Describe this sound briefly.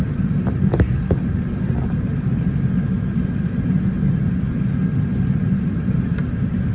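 Airbus A380 cabin noise on final approach: a steady low rumble of engines and airflow.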